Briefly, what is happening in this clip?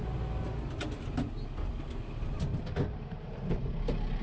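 Tractor engine running steadily.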